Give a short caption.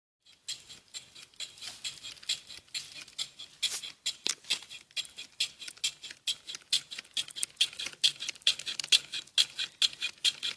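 Cutting tool being stroked again and again through a gear blank held in a lathe chuck, hand-shaping (broaching) the gear teeth: a fast, regular run of sharp scraping clicks.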